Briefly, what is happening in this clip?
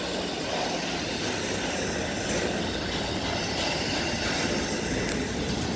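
Double-stack freight cars rolling past.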